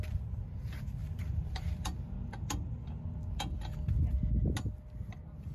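Footsteps on a wet paved path: a few sharp, unevenly spaced clicks over a steady low rumble, which swells louder for a moment just before the last click.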